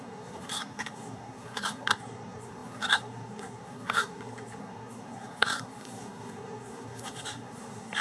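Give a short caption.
Kitchen knife halving grape tomatoes on a wooden cutting board.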